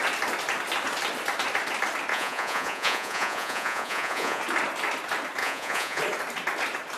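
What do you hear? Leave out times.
Audience applauding.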